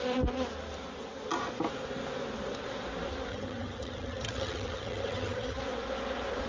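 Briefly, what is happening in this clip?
Honeybee colony buzzing at an open hive.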